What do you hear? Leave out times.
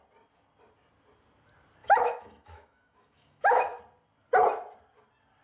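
Golden retriever barking: about eleven short, loud barks, mostly in quick pairs.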